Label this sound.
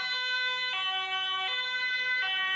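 ambulance siren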